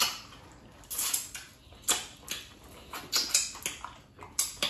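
Fingers being licked and sucked clean while eating by hand: a string of short, irregular wet mouth smacks.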